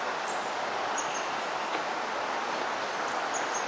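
Outdoor woodland ambience: a steady hiss with short, high insect chirps at irregular intervals. A sharp click comes at the very end as a water-filled plastic soda bottle is set onto the launcher's tube.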